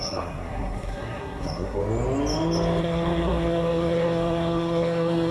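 An engine's hum that rises in pitch about one and a half seconds in and then holds steady, with a few faint, high bird chirps over it.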